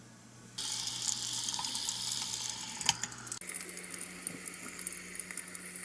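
Hot oil sizzling and crackling around a small breaded chicken piece frying in a miniature deep fryer. It starts suddenly about half a second in and cuts off abruptly near the end.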